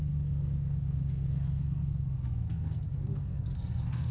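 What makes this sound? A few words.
truck engine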